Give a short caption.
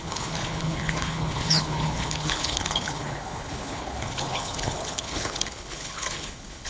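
House sparrows bathing in a shallow dish of water.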